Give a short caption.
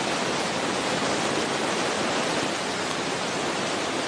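Steady, even rushing noise spread across low and high pitches, with no distinct events in it.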